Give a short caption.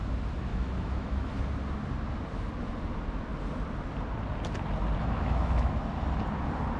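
City street traffic: a steady low rumble of motor vehicles.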